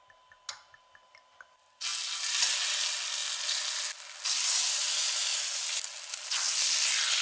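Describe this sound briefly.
Flour-dredged cutlets sizzling in hot oil in a stainless steel frying pan.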